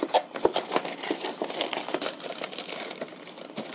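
Snack packaging being handled: a cardboard brownie box and a plastic-wrapped brownie crinkling, with irregular small clicks and taps.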